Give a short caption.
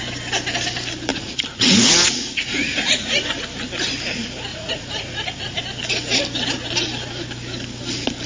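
Theatre audience laughing during a pantomime.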